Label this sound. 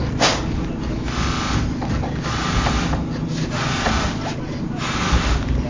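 carving tool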